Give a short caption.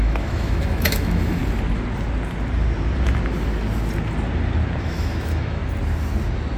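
Outdoor street ambience: a steady low rumble.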